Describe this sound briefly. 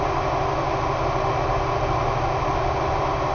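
Steady drone of the Hobbyzone Super Cub's brushless electric motor and propeller in flight, mixed with a rushing hiss, unchanging throughout.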